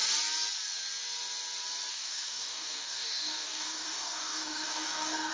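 Bosch PST pendulum-action jigsaw with a Wolfcraft blade, switched on with a sudden start and running steadily as it cuts through a board. It is heard faintly.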